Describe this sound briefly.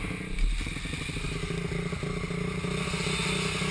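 Dirt bike engine heard from on the bike while riding a trail, its pitch rising and falling with the throttle.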